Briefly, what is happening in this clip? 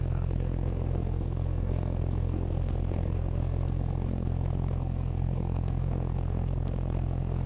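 Cessna 172 piston engine and propeller heard from inside the cabin, running with a loud, steady drone.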